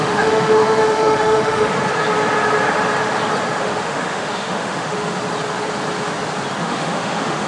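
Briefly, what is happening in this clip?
A boat's engine running in a canal lock.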